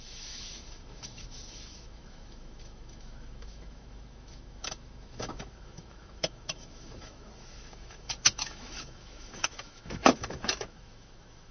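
Low rumble of a car heard from inside the cabin as it comes to a stop, with a series of sharp clicks and knocks from within the car, the loudest about ten seconds in.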